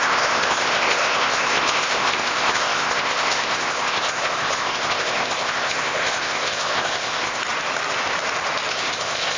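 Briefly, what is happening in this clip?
A continuous dense patter of sharp claps, like applause, holding at a steady level without let-up.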